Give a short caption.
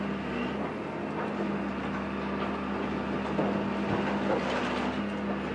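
Hand tools knocking and clinking on the steering knuckle and brake parts of a 2001 Dodge Dakota, over a steady machine hum.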